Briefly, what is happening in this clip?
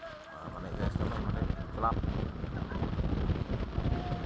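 Wind rumbling on the microphone, with short calls from distant voices now and then.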